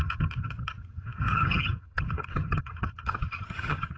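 Water splashing and gurgling around a camera as it goes under the sea surface, with many irregular knocks and clicks over a low rumble; the sound starts suddenly and loud.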